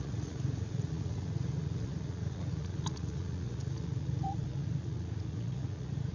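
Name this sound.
engine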